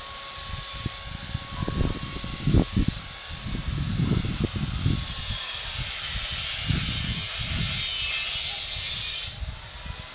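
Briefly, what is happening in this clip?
Wind buffeting the microphone in uneven gusts.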